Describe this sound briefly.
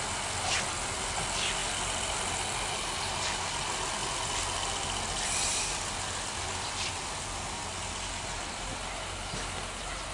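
Diesel-electric multiple unit (DEMU) train running as it rolls slowly past at low speed, with a steady engine hum under the noise of the train.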